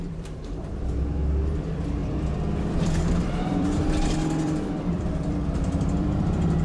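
Heuliez GX 337 city bus engine pulling as the bus accelerates, its pitch climbing, dipping about four and a half seconds in as the ZF automatic gearbox shifts up, then climbing again, heard from inside the bus.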